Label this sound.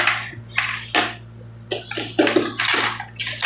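resistance band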